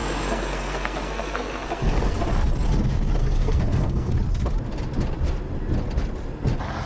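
Heavy vehicle engine rumble with road noise. A deep diesel rumble comes in sharply about two seconds in and holds at a steady level.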